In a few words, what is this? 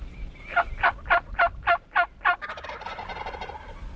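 turkey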